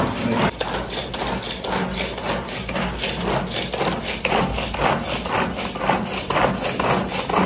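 Hand-pulled cord food chopper working through red onion: the cord is yanked again and again, each pull spinning the blades with a rasping stroke, giving a quick irregular series of strokes.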